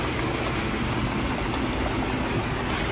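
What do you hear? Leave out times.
HO scale model trains rolling along the layout's track: a steady, even rattle of small wheels on rail, with a low hum underneath.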